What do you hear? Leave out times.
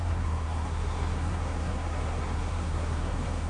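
A 2001 Dodge Ram's 5.9-litre Cummins 24-valve straight-six turbo-diesel, freshly fitted with an ATS Aurora 3000 turbocharger, idling steadily just after a cold start. It settles into idle in the first moment, and it is a little bit loud because the exhaust beyond the downpipe is not yet installed.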